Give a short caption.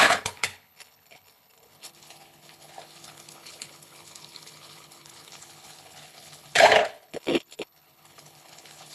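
Kitchen handling sounds: a wooden spoon stirring and scraping minced meat in a metal saucepan with a light sizzle, among separate knocks and clatter of pots, containers and cutlery. A steady low hum runs underneath.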